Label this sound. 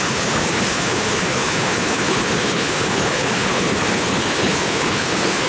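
stream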